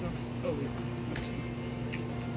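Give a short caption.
Checkout-counter ambience: a steady low electrical hum with faint voices, and a few light clicks.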